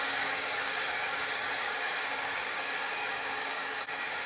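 A handheld hot-air blower runs steadily with a loud even rush of air and a faint motor hum, with a brief dip about four seconds in. It is blowing heat onto a lithium battery BMS's NTC temperature sensor to trigger the high-temperature charge cutoff.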